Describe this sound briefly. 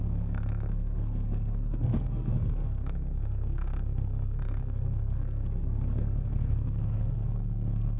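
Box truck engine drone and road noise heard from inside the cab while driving, a steady low hum.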